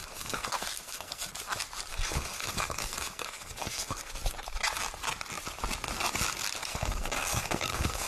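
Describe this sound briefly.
Long 260 latex modelling balloons squeaking and rubbing against each other as they are twisted and woven by hand: an irregular run of short, scratchy squeaks and crinkles.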